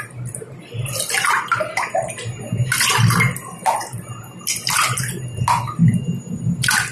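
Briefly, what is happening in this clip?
Spiced pani puri water being scooped with a steel ladle from a glass bowl and poured into drinking glasses: repeated short pours and splashes of liquid, one ladleful after another.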